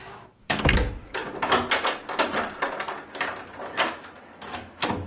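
Door lock and lever handle worked over and over while the lock is tested with its key: a run of sharp metal clicks and clacks from the latch and handle. The loudest clack comes about half a second in, and the clicking stops about a second before the end.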